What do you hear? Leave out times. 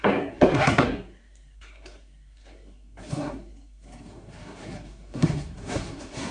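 Handling noises: irregular rustles, scrapes and light knocks as hands move wires across the foam incubator lid and down to a small battery.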